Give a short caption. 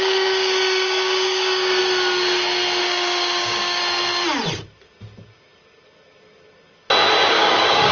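Bosch GKF 600 router spindle on a CNC machine milling 8 mm aluminium: a steady high whine whose pitch slowly sinks as the machine struggles in the cut.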